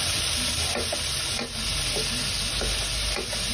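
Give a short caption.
Sliced tomatoes and onions sizzling in oil in a metal wok, stirred with a metal ladle that scrapes and clicks against the pan at irregular intervals, often a few times in quick succession.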